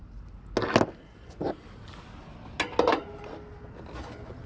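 A few short metal clinks and knocks from hand tools being handled and set down, about a second, a second and a half, and three seconds in.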